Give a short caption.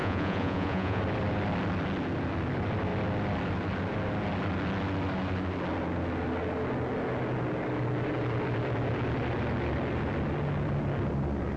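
Steady drone of propeller-driven bomber engines on an old wartime film soundtrack.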